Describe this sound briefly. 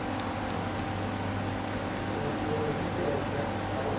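Steady outdoor background hiss with a faint, even hum, and distant, indistinct voices from the field.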